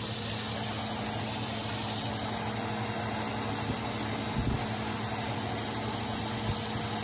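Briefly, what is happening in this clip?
Vacuum cleaner running steadily with a constant hum and high whine, its bare hose nozzle sucking up a matted pile of lint, hair and grit from carpet. A few short knocks come through as bits of debris are pulled up the hose.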